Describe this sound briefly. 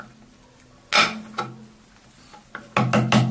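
Metal clutch cover being handled and seated on a motorcycle engine's crankcase: a few separate clinks and knocks.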